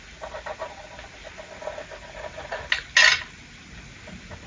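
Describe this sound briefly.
Pen colouring on paper in soft scratchy strokes.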